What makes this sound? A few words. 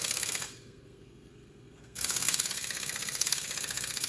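impact wrench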